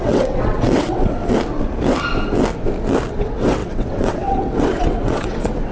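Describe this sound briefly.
Stacked potato crisps being bitten several at a time and chewed, close to a clip-on microphone: many sharp crunches in quick succession.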